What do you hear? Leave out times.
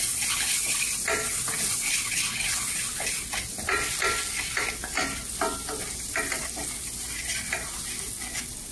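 Vegetables sautéing in butter in a frying pan.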